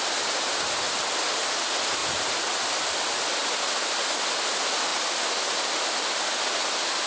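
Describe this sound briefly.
Rushing water, a loud, steady, even hiss.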